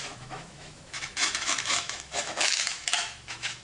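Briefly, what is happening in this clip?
A knife sawing through a baked vegetable tortilla resting on baking paper.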